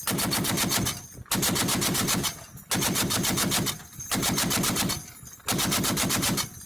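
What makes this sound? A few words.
machine gun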